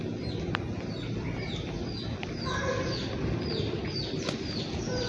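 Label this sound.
bird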